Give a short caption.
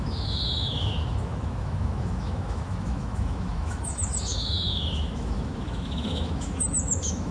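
Birds chirping over steady rain.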